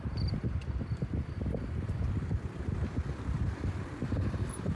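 Wind buffeting the microphone and tyre rumble from a mountain bike being ridden along a paved path, a steady irregular low rumble. A faint run of short high chirps, about three a second, fades out in the first half.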